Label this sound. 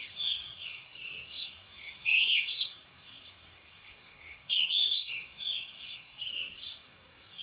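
songbird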